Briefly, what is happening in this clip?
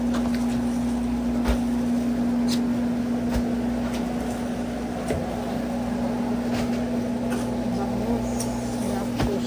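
Steady electrical hum of store machinery: one constant low tone with a deeper hum beneath it, unchanging throughout, broken by a few sharp clicks and knocks.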